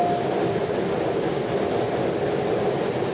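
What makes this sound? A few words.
rain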